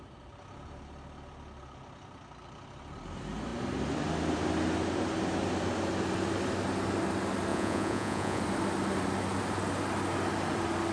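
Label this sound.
truck engine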